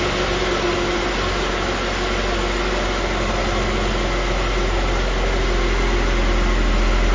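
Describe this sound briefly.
2008 Mazda 3's 2.3-litre four-cylinder engine idling steadily.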